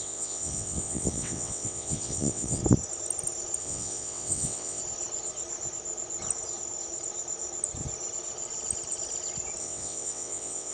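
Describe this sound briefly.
Insects chirring in a steady high-pitched drone.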